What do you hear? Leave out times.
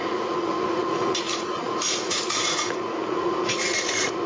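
Hand hammer striking a hot lawnmower blade on a steel anvil, forging it into a machete: runs of quick blows broken by short pauses. A steady hum sounds underneath.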